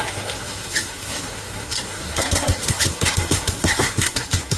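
Wooden pestle pounding shredded green papaya in a clay mortar for som tam. The pounding starts about two seconds in as a quick run of dull thumps, about four a second, with sharper clicks.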